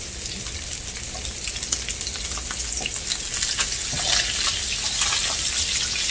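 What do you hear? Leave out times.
Snakehead fillets sizzling as they fry in butter and olive oil in a nonstick pan, with scattered light taps and scrapes of a spatula turning them.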